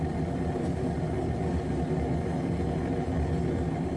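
Propane forge burner running, a steady low rush of flame firing into a small soft-brick forge.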